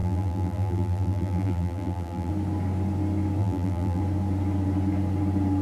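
Skid steer loader's engine running steadily, growing slowly louder as the machine approaches.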